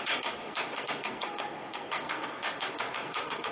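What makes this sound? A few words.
dog bowl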